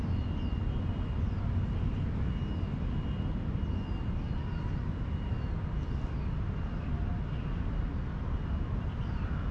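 Small birds chirping in the trees, many short high falling chirps, over a steady low rumble of city traffic; a thin high steady tone comes and goes.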